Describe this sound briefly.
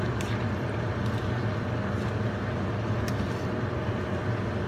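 Steady mechanical hum, with a few faint clicks scattered through it.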